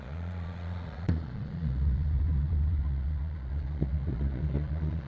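Road traffic passing: a low rumble that swells between about one and a half and four and a half seconds in, with a sharp click a little over half a second in.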